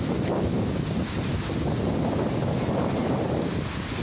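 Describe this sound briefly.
Wind buffeting the microphone.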